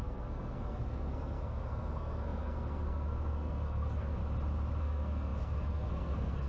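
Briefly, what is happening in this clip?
Cessna 182T's Lycoming IO-540 six-cylinder engine and propeller running with a steady low rumble through the final approach and touchdown.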